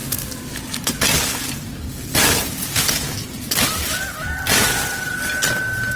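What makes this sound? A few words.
machete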